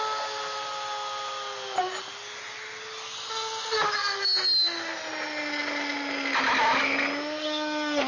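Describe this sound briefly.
Handheld rotary tool spinning a cutting bit through a plastic kick panel, a steady high motor whine.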